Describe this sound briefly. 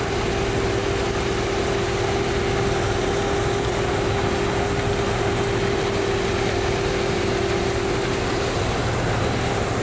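Case sugarcane harvester running steadily while cutting and chopping cane, with the tractor alongside also running: an even engine drone with a steady held whine over it.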